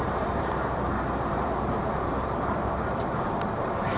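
Steady engine and road noise from a moving vehicle, heard from inside its cab through a dashcam, with a constant low hum.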